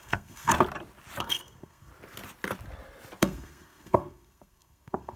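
Wooden cabin door being opened and walked through: a series of sharp wooden knocks and clunks, with a brief squeak about a second in, then lighter taps on the plank floor.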